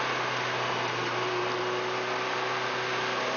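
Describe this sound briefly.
Lotus Elise Sport 160's mid-mounted four-cylinder engine heard from inside the cabin, revving up and dropping back through the gears in short shifts.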